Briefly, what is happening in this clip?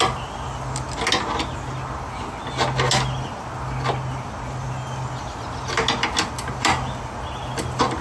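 Hand tools clicking and knocking against the flare nut of a mini-split air conditioner's copper refrigerant line as it is held with one tool and tightened with the other: scattered sharp metallic clicks at irregular intervals, under a low pulsing hum.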